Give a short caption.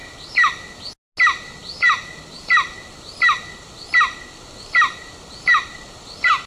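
Adult golden eagle calling on the nest.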